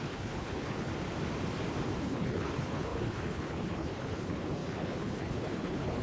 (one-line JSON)
{"title": "牡丹灣, 牡丹鄉, Pingtung County - In the bay", "date": "2018-04-02 12:38:00", "description": "bay, Sound of the waves, wind\nZoom H2n MS+XY", "latitude": "22.20", "longitude": "120.89", "altitude": "2", "timezone": "Asia/Taipei"}